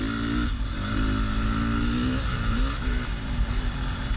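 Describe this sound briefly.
Motocross dirt bike engine revving hard and changing gears.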